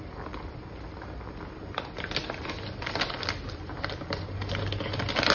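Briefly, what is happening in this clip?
Foil-lined seasoning packet crinkling and crackling as it is handled and torn open by hand.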